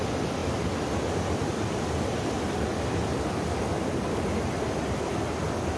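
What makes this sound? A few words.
rapids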